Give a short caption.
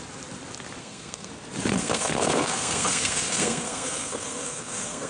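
Flies and other insects buzzing.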